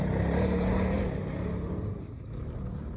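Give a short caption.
Snowmobile engine running hard as the sled works through deep, soft snow.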